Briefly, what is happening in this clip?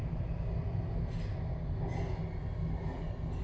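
Alstom Metropolis metro train running through a tunnel, heard from inside the train.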